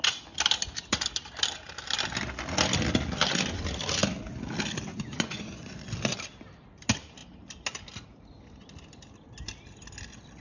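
Kick scooter rattling and clicking as it is ridden over a rough concrete driveway. The clatter grows louder, then dies away after about six seconds as it moves off, with one sharp knock a second later.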